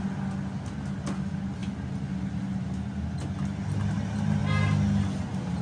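Motorstar 150 motorcycle engine being turned over by its electric starter during a spark test, running steadily without catching, with a few faint ticks and a short higher-pitched whine about four and a half seconds in. The owner suspects weak compression from a leaking intake valve.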